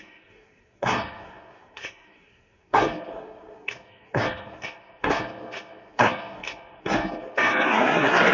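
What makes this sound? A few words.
thud effect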